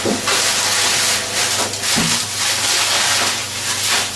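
A wrapper crinkling in about seven short bursts as it is handled, over a low steady hum.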